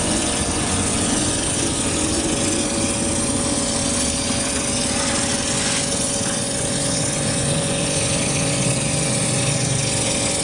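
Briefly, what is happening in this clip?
Mortar spraying machine running, a steady hum under the loud rush of its spray gun blasting wet mortar onto a brick wall.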